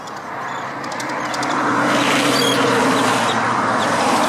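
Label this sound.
engine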